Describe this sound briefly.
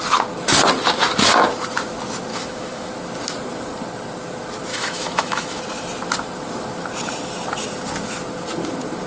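Unboxing handling noise.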